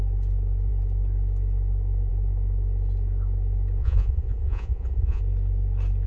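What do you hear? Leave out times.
Close-up eating sounds: chewing and crunching, with light clicks and crackles of chopsticks and plastic wrap.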